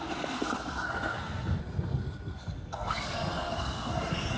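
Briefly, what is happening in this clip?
Traxxas Rustler 4x4 VXL electric RC truck driving on sand: its brushless motor whines and its tyres churn over grit and pebbles.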